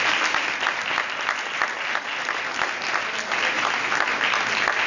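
Audience applauding: a steady wash of clapping with many sharp individual claps standing out close by.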